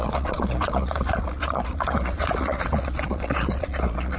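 Golden retriever licking and lapping at a stainless steel bowl, licking it clean: a quick, irregular run of clicks and smacks, several a second.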